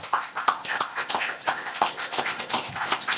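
Scattered hand clapping from a small audience in a small room: a dense, irregular patter of claps.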